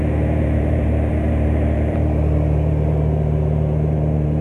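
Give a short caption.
Cabin drone of a Britten-Norman BN-2 Islander's twin piston engines and propellers in flight, a loud, steady deep hum over rushing air noise.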